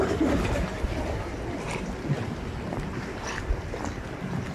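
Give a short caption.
Harbour water lapping and sloshing close by.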